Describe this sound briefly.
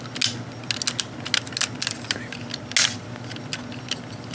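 Irregular clicks and snaps of hard plastic toy parts as a transforming robot figure's wings are handled and plugged into place.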